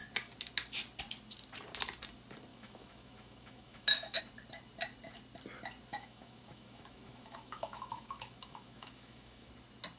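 Sharp clicks and clinks of a glass beer bottle and a pint glass being handled, then beer poured from the bottle into the tilted glass with faint glugging and fizz.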